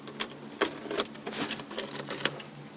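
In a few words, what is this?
cardboard handling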